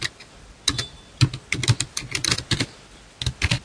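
Typing on a computer keyboard: quick, irregular keystrokes in short runs, with a brief pause about three seconds in before a last few keys.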